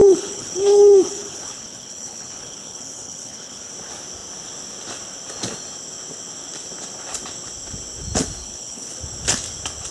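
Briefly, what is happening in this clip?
Tropical rainforest ambience: a steady high drone of insects.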